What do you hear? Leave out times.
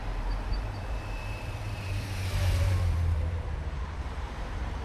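Race convoy vehicles (cars and a motorcycle) driving past close by, engines and tyre noise over a steady low rumble.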